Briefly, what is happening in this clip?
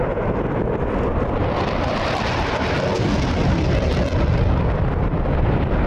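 Dassault Rafale C's twin Safran M88 jet engines in afterburner.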